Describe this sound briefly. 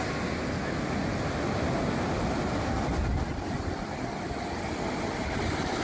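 Surf breaking and foam washing up a sandy beach in a steady rush, with wind buffeting the microphone in low rumbles.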